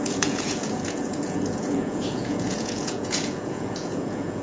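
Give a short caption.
Crisp breadcrumb coating on a fried chicken finger crackling faintly as the finger is torn apart by hand, a few light crackles over a steady low hum.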